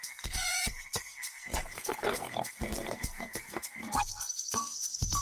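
Frogs croaking over a steady rhythm of sharp percussive taps. About four seconds in, a high, rapidly pulsing insect trill takes over, with a short pitched pip on the beat.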